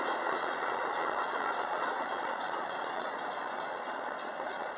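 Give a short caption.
Metra commuter train's bilevel passenger cars rolling past and slowing, the wheel-on-rail noise fading steadily.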